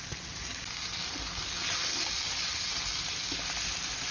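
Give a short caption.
Spicy Korean stir-fried squid (ojingeo-bokkeum) being stir-fried in a pan: a steady sizzle as onions, carrots and squid are turned with a wooden spatula, with occasional sharp clicks of the spatula against the pan.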